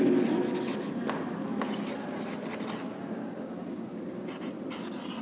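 Marker writing on a whiteboard: faint scratching strokes with a couple of light ticks, over a faint steady high-pitched whine.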